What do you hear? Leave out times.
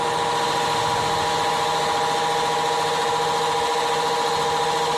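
Steady machine hum with several constant tones, from a hydraulic press brake's pump motor running. It does not change in pitch or level.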